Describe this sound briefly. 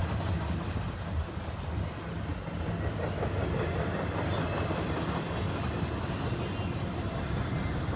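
Double-stack intermodal well cars of a long freight train rolling past: a steady rumble with the clickety-clack of wheels over the rail.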